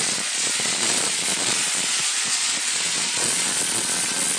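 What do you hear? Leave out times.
Tesla coil being switched on.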